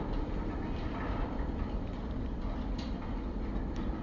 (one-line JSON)
{"title": "Gėlių g., Ringaudai, Lithuania - Construction site wire fence", "date": "2021-04-15 19:00:00", "description": "Quadruple contact microphone recording of a construction site fence near a newly built IKI store. Mostly just wind rattling the wire fence. Recorded using ZOOM H5.", "latitude": "54.89", "longitude": "23.81", "altitude": "82", "timezone": "Europe/Vilnius"}